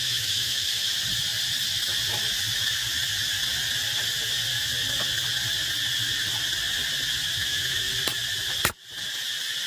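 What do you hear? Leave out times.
Steady, high insect chorus.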